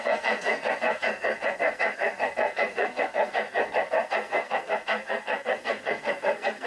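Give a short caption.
Garden-railway model of the Harz narrow-gauge steam locomotive 99 5906 running under way.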